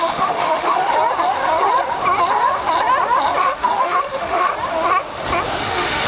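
A dense chorus of California sea lions calling over one another, many overlapping rising-and-falling calls with no gaps, over the wash of breaking surf.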